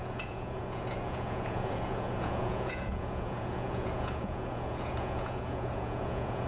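Groove-joint pliers turning the metal nut of a cord grip, making a scattering of sharp metallic clicks as the nut is tightened. Under them runs a steady, loud mechanical hum.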